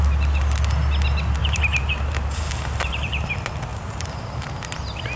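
Low wind rumble on the microphone that eases off about halfway, with small birds chirping in short runs and a few sharp crackles from a burning fat-soaked tinder-fungus wick, the loudest a little before three and a half seconds in.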